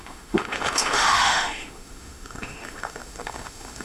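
Plastic soda bottle cap twisted open, releasing a short loud hiss of gas about a second in, then soda pouring with soft clicks and fizz near the end.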